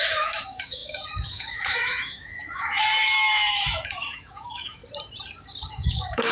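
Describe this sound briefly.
Birds chirping and calling in the background.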